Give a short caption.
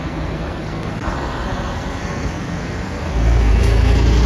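Road traffic on a town street: cars passing steadily.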